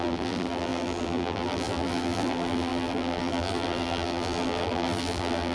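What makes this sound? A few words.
freight train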